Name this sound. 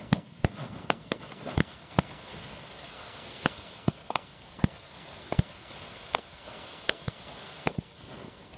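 fireworks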